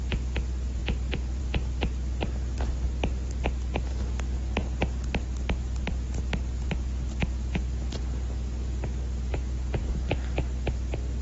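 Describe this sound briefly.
Stylus tapping on a tablet screen during handwriting.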